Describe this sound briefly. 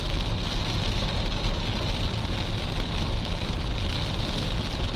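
Heavy rain pelting a moving car's windshield and roof, heard from inside the cabin over the steady low rumble of the car driving on a wet road.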